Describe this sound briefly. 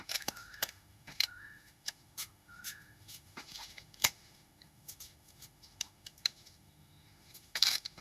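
Scissors snipping the fins and spines off a tilapia: a run of sharp, irregular clicks.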